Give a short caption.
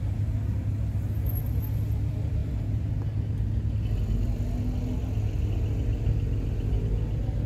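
A queue of cars, Porsche sports cars among them, rolling slowly past at low speed with their engines idling: a steady low rumble.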